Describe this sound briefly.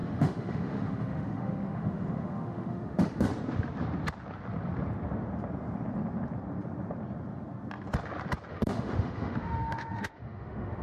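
Aerial firework shells bursting in quick, irregular succession: dozens of sharp bangs and pops, some ringing out, over a steady background din.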